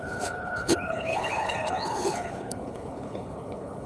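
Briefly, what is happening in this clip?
Several birds calling.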